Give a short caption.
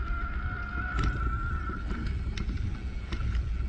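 A bicycle riding over a rough, rutted dirt track, with low wind rumble on the microphone, tyre noise and scattered knocks from bumps.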